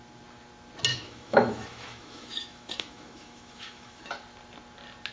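Metal clicks and knocks from handling a double shotgun's steel barrels and a small screwdriver on a padded bench. There is one louder knock about one and a half seconds in, then a string of lighter clicks.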